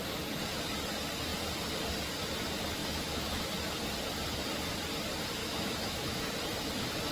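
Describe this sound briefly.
Steady rushing noise of a waterfall, a loud, even wash of falling water with no breaks.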